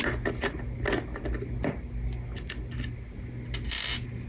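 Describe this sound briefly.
Screwdriver working the screws out of a Samsung SpinPoint P80SD hard drive's metal top cover: scattered small clicks and scrapes of the bit in the screw heads.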